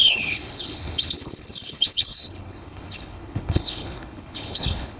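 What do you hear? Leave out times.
Grey-headed goldfinch singing.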